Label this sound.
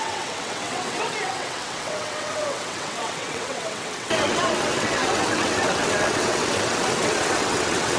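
waterfall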